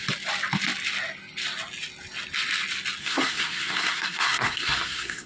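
Black plastic parcel wrapping crinkling and rustling as hands turn and press on the package, with a few sharp crackles.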